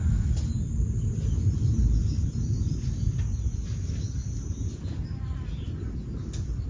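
Outdoor summer ambience: an uneven low rumble with a faint, steady, high-pitched insect trill that fades out about five seconds in, and a few faint clicks.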